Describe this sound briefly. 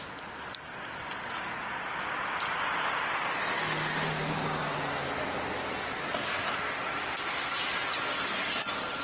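A car passing on the road, its engine and tyre noise swelling and fading, over the steady noise of a building fire burning.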